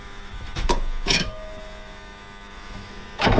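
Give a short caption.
Electric wood lathe running with a steady motor hum while a spalted beech blank spins slightly out of true. A bowl gouge makes several short scraping cuts to true up the blank, and there are a few knocks of tool and tool rest.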